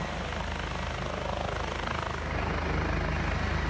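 Helicopter running, a fast even beat of the rotor blades over the steady engine noise, a little louder from about halfway through.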